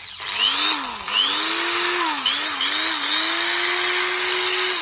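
Mosay corded electric drill running under no load. Its motor whine dips and picks up again several times as the trigger is eased and squeezed, then holds steady before cutting off at the end. It is a test run, and the drill works properly.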